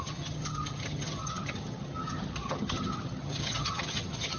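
A bird calling outdoors, repeating a short, faint note about twice a second, with a couple of light clicks about three seconds in as coconut shells and sticks are laid into a stone fire pit.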